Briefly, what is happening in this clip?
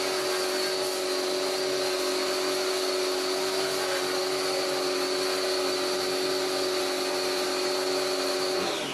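Electric pressure washer running, its motor and pump held at a steady pitch under the hiss of the water jet.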